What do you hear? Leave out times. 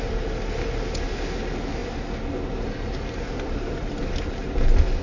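A car driving, heard from inside the cabin: a steady engine and tyre rumble, with a few brief louder bumps along the way.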